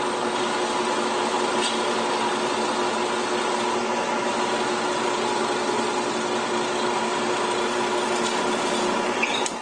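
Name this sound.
drill press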